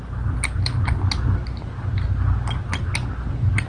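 Kitten eating wet cat food from a bowl: faint, irregular small wet clicks and smacks of chewing and licking.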